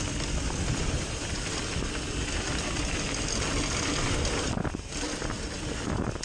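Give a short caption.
Mountain bike descending a dirt forest trail, heard from a camera on the bike: tyres rolling and the bike rattling, with wind rushing over the microphone. A steady buzz runs under it, and a few sharp knocks come over bumps.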